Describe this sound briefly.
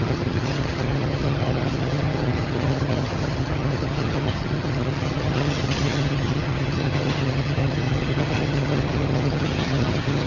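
Double-stack container well cars of a BNSF intermodal freight train rolling past close by: a steady, loud noise of steel wheels running on the rails.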